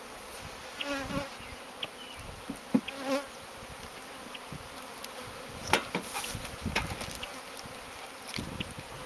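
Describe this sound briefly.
Honeybees buzzing around an open nuc as frames of bees are lifted out and moved into a hive body, with a few sharp knocks of wooden frames and boxes being handled.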